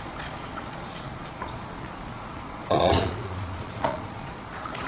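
Soaked rice poured into a pot of simmering chicken stock, with faint bubbling and sloshing, then a sudden clunk of a utensil against the pot about three seconds in and a lighter knock a second later.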